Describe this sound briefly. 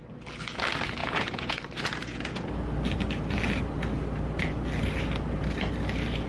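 Chef's knife chopping bell peppers and onion on a plastic cutting board.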